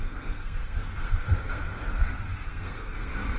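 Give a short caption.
Wind buffeting the microphone of a camera riding down a groomed piste on a snowboard, with the steady hiss and scrape of the board sliding over the snow.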